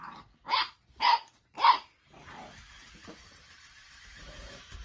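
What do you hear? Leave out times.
Eight-week-old boxer puppy barking in short, sharp barks.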